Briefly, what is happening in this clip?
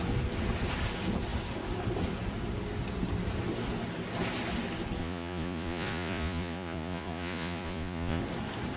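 Boat engine running steadily over rushing water, with gusts of wind buffeting the microphone.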